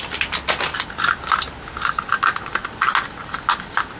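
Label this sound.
plastic toy case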